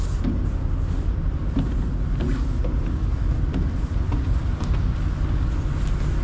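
Steady low engine rumble aboard a Hurtigruten coastal ship, with a few light clicks over it.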